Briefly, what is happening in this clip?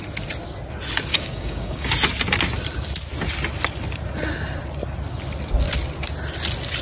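Garden shears snipping through chamomile stems.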